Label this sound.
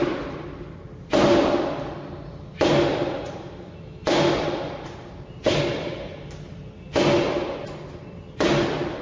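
makiwara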